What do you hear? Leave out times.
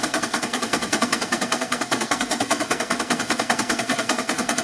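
6 hp Advance steam traction engine running hard under load on a belt-driven dynamometer, its exhaust beating from the smokestack in a rapid, steady staccato.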